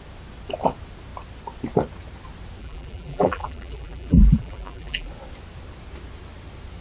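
Close-miked mouth sounds of a man drinking water: a few separate wet gulps and swallows, roughly a second apart. A much louder dull thump comes about four seconds in.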